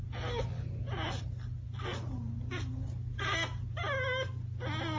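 Pug puppy whining and whimpering: a string of short, faint cries with wavering pitch.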